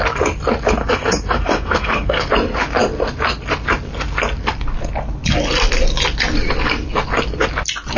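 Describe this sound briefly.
A person chewing a mouthful of food close to the microphone.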